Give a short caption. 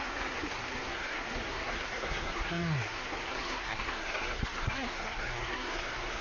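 Steady rushing of a flowing forest stream.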